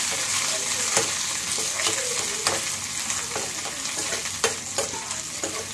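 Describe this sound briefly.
Cashew nuts and raisins frying in ghee in a steel kadai, sizzling, while a steel ladle stirs them and clinks and scrapes against the pan.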